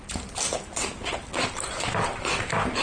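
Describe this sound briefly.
Close-miked chewing and mouth sounds of a person eating curry-soaked rice by hand, with fingers gathering rice on a plate.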